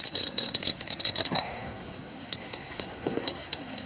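Spinning reel being wound in against a hooked fish: a fast run of small mechanical ticks that stops about one and a half seconds in, followed by a few scattered clicks.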